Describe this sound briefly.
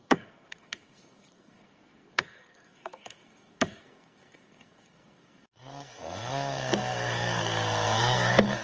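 Several sharp axe strikes on wood.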